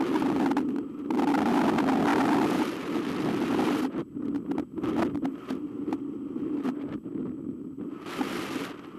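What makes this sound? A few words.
wind noise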